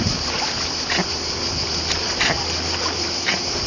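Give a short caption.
Sea water splashing and lapping in short, irregular strokes around a swimming dog, over a steady high hiss.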